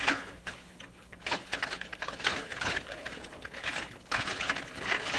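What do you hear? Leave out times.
Stiga table hockey game in play: a rapid, irregular clatter of the control rods being pushed, pulled and spun, with the plastic players knocking about on the table.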